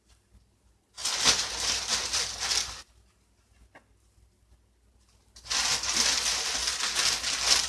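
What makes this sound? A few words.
plastic bag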